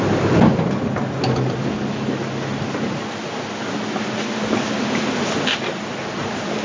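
Inclined elevator car running on its track and drawing into the station: a steady low hum and rumble, with a few light knocks.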